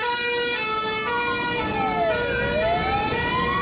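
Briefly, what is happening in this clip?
Fire engines responding.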